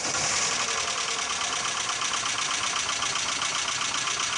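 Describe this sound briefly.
Nissan truck engine running with a steady, rapid rattling clatter, the sound of a worn timing chain that needs replacing.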